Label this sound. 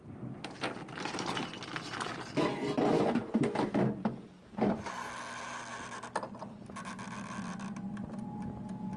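running water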